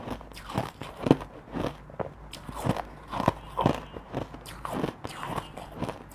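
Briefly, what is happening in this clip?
Crushed ice being bitten and chewed, close-miked.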